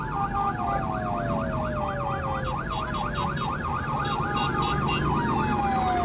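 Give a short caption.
Police car sirens heard from inside a squad car.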